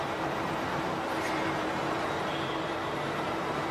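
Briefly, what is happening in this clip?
Soundtrack of a hydroforming demonstration video played back over a hall's speakers: steady machine noise with a faint constant hum.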